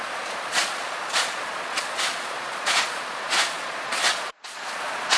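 Machete strokes swishing and chopping through undergrowth and soil, short sharp strikes coming every half second to a second over a steady background hiss. The sound drops out briefly about four and a half seconds in.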